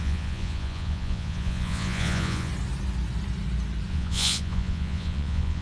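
Steady low rumble of a car engine running, with one short, sharp hiss about four and a half seconds in.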